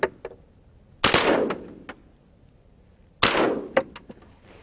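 Shotgun blasts: two in quick succession about a second in and one more about two seconds later, each trailing off in a rolling echo, with a few small clicks between them.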